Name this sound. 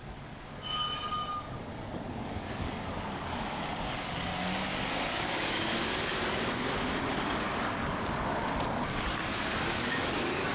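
car exhaust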